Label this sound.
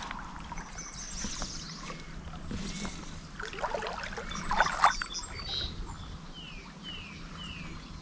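stream water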